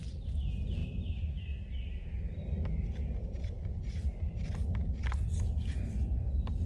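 Knife blade shaving curls off a green wood stick in short, irregular strokes starting about three seconds in, over a steady low rumble. Near the start a songbird sings a falling run of notes.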